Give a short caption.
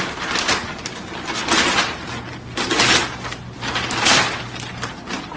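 Newspaper pages rustling and crinkling in repeated short bursts.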